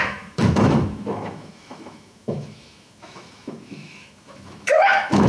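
Two heavy thuds of a barefoot performer landing frog-like leaps on a wooden stage floor, about five seconds apart. Each thud comes right after a short sharp sound, and a few lighter knocks of hands and feet on the boards fall between them.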